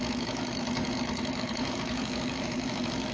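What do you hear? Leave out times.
Wood lathe running with a steady hum while a bowl gouge cuts a glued-up hardwood blank.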